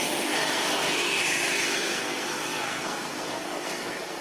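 A motor vehicle's engine running steadily, growing fainter after about two seconds.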